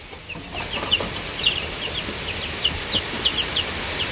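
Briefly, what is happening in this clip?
Two-week-old baby chicks peeping: many short, high chirps in quick succession, each sliding down in pitch.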